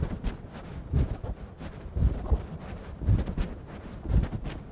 berlin: friedelstraße - walking the bags: walking bag #0012 by walking hensch
walking the bags
Berlin, Germany, 12 June